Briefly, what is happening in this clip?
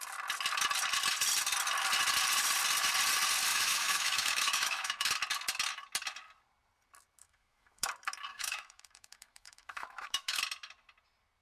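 Glass marbles dropped in handfuls into a motorcycle's stainless Arrow exhaust silencer, clinking and rattling down inside the metal in several short bursts.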